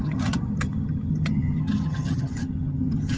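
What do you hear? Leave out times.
Plastic wheels of a toy water tanker truck rolling over a stone floor as it is pushed by hand: a steady low rumble with a few light clicks.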